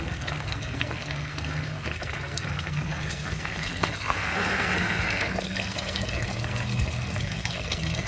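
Water trickling steadily in a garden pond over a low hum, with a brief louder rush of water about halfway through.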